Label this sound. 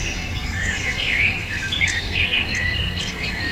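bird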